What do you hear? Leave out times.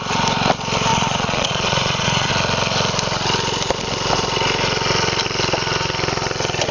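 Small engine of a 1949 Bready walk-behind tractor running steadily under load while it pulls a disc harrow.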